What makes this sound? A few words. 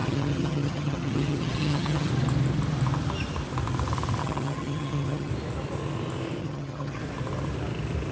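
motorcycle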